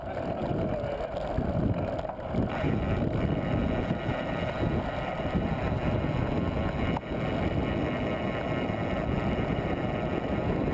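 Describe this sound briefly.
Mountain bike tyres rumbling over a dirt track at speed, with wind buffeting the action camera's microphone.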